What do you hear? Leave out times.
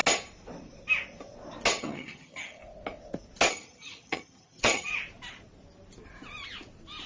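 A whole husked coconut being cracked open with a heavy curved knife (dao).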